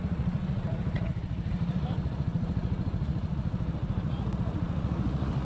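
Motorcycle engine idling with a steady, rapid low putter of about a dozen beats a second.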